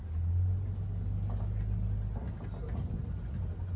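Safari truck's engine running with a steady low hum, heard from aboard the truck, getting louder about half a second in as it pulls ahead.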